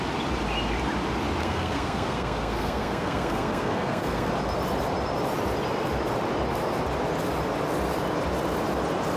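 Steady rushing of river rapids on the Nile, a constant even roar of water, with a few faint chirps over it.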